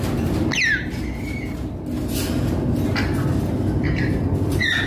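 Four-month-old African grey parrot calling in a few short squawks: a sharp call sweeping steeply down in pitch about a second in, softer calls around three and four seconds, and the loudest, a short two-tone squawk, about five seconds in.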